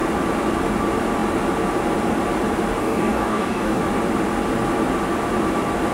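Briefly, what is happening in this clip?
Steady faint hiss with a low hum and a thin, faint tone: background room noise.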